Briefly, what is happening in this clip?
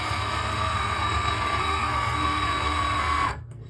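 Electric drill motor running at a steady speed, spinning a bundle of hookup wires clamped in its chuck to twist them together.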